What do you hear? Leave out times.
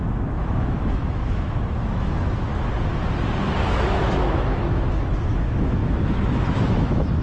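Wind buffeting the microphone of a camera on a moving bicycle, a steady heavy rumble.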